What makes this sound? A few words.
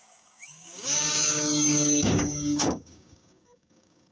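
electric motor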